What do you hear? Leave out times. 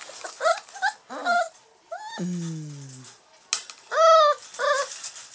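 Six-week-old puppies whining and yipping in short, high-pitched arched cries, over and over.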